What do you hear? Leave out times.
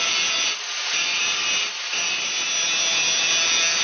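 Angle grinder cutting into a pattern-welded (Damascus) steel bar clamped in a vise: a loud, steady whine with two brief dips as the disc eases off.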